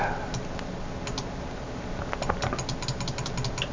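Computer mouse clicks and scroll-wheel ticks: a few single clicks, then a quick run of light clicks for about a second near the end, over a faint steady low hum.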